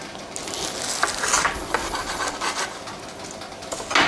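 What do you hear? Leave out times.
Cleaver cutting through a crisp pan-toasted lavash roll: a rasping crunch of the crust.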